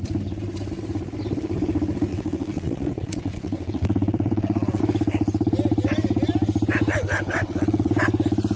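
Motorcycle engine running steadily while it carries riders. The engine eases off for a few seconds near the start and picks up again about three and a half seconds in.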